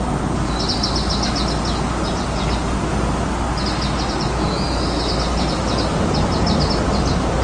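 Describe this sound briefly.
Summer insects calling outdoors.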